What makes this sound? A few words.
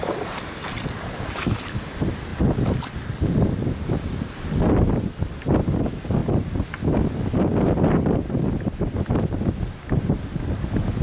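floodwater splash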